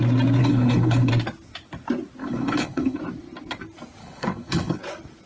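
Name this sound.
sewing machine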